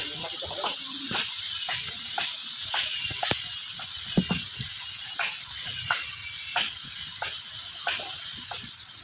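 Irregular sharp knocks and taps of hand tools and timber on a wooden boat hull under construction, about one or two a second, over a steady high-pitched hiss.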